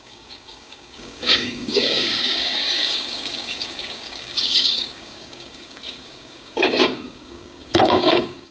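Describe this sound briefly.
A glass lid clatters onto a metal cooking pot.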